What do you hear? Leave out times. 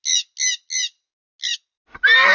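A string of short high calls.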